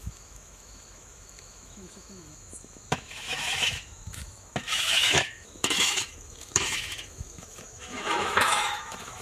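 Hot coals and ash being swept off the metal lid of a dough-sealed dum biryani pot with a round metal scoop: about five scraping swishes in the second half. Behind them is a steady high drone of insects.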